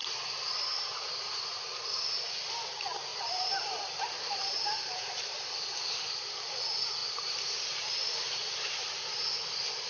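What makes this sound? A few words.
insect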